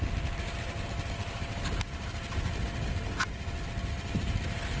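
ATV engines idling with a low, steady rumble, with a couple of brief clicks partway through.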